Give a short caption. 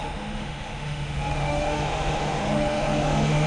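VW Lupo race car's engine heard from inside the cabin, pulling hard in gear.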